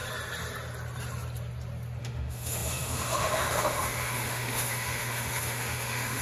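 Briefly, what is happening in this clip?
Rheem Richmond toilet flushing from a push-button flush valve: water rushing and swirling in the bowl, running on steadily for the whole stretch, with a steady low hum underneath.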